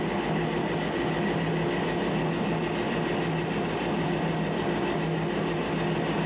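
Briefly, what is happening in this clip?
Type 10 main battle tank on the move: its V8 diesel engine running steadily over the clatter of its tracks, with a faint steady high whine.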